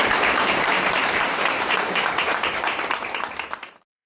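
Audience applauding: many hands clapping, fading a little and then cutting off abruptly about four seconds in.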